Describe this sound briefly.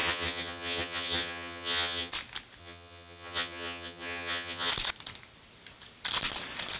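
A carbon-fibre pyraminx puzzle being turned by hand while it is solved: runs of quick plastic clicks and clacks as its faces and tips are twisted, broken by short pauses.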